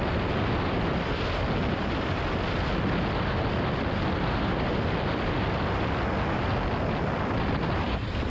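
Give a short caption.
Wind buffeting the microphone of a motorcycle travelling at road speed.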